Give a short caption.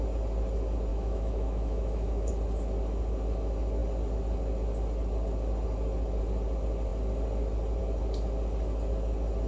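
Steady low rumble with a faint hum: unchanging room background noise.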